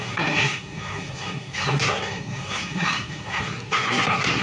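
Sliced shallots frying in oil in a large aluminium pot, sizzling and spitting in uneven bursts, with a few sharp clicks.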